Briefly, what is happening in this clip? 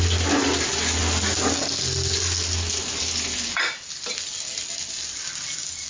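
Masala-coated fish shallow-frying in oil in a pan, sizzling steadily.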